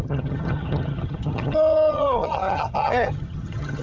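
A loud, drawn-out shout about halfway through, falling in pitch, followed by a shorter wavering cry, over a steady low rumble of wind on the microphone.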